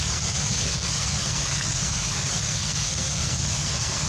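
Steady outdoor background noise: a constant hiss over a low rumble, with no distinct event standing out.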